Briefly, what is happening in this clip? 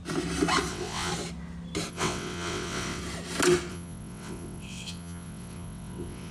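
Hook-blade acrylic cutter scraping repeatedly along a plexiglass sheet, rasping as it gouges a groove and throws off curls of plastic.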